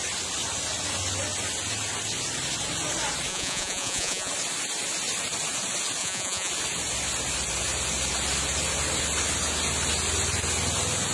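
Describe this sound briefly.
Fast-flowing muddy water rushing past a concrete edge, a steady, even rush.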